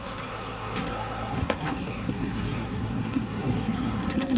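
Engine idling with a steady low hum that grows a little stronger partway through, with scattered light clicks and knocks on top.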